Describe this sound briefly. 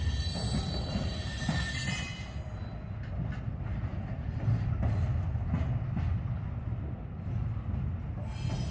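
Freight train cars rolling past: a steady low rumble of wheels on rail.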